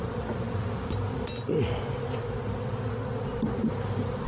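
Honeybees buzzing steadily over an open hive, with a brief falling buzz about one and a half seconds in. A few sharp clicks and knocks from the wooden frames and hive tool being handled: two about one and a half seconds in and two more about three and a half seconds in.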